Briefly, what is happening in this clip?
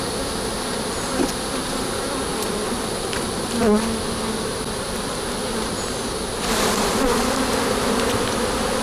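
Honeybees buzzing in a steady hum around an opened hive, with several sharp wooden knocks from frames and hive boxes being handled.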